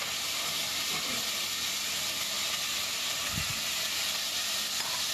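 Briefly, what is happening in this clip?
Pork spare ribs searing in hot sesame and corn oil in a stainless steel pot: a steady sizzling hiss.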